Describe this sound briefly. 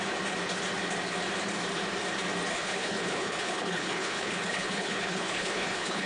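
A conveyor running steadily: an even machine hum with a light rattling clatter and a thin high whine held throughout.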